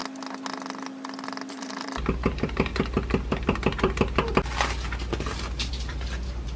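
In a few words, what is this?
whisk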